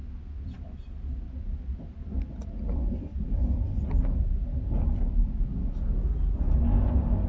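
Cabin noise inside a KTX high-speed train running: a steady low rumble that grows louder about three seconds in, with scattered light clicks and ticks on top.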